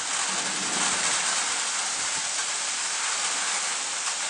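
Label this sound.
rain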